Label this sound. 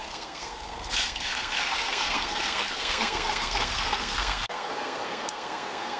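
river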